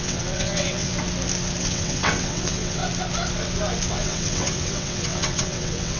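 Food sizzling in frying pans on a gas range: eggs going into a hot pan beside a frying hash of sausage, ham, onion and green peppers. A steady low hum runs underneath, and a single sharp knock comes about two seconds in.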